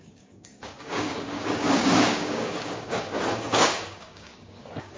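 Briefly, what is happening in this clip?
Foam packing inserts being pulled out of a laser engraver's enclosure: irregular rubbing and scraping of foam against the machine, with a few sharp knocks.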